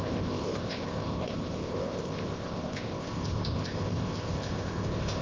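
Eggplant simmering in spiced broth in a pan on a gas stove, a steady bubbling hiss, mixed with oil frying in a wok on the back burner and a few light pops.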